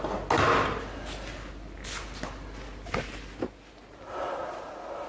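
A few sharp knocks and clunks of parts and the camera being handled, the loudest about half a second in, followed by soft shuffling movement near the end.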